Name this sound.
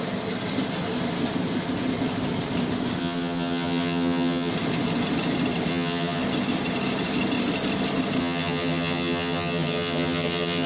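lathe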